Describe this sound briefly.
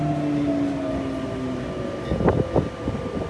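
Sotetsu 8000-series electric train heard from inside the car as it slows for a station stop: the traction motor whine falls in pitch.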